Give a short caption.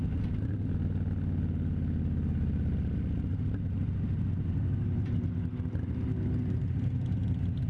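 Harley-Davidson V-twin motorcycle engine running steadily at cruising speed during a ride, holding a fairly even pitch.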